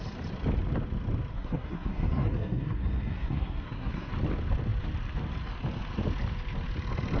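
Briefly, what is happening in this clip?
Massey Ferguson 399 tractor's six-cylinder Perkins diesel engine running as it pulls a tipping trailer slowly away, a steady low rumble that rises and falls unevenly.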